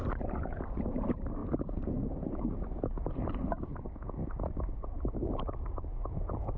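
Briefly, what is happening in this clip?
Shallow water sloshing and gurgling around a camera's submerged microphone as a hand releases a snook.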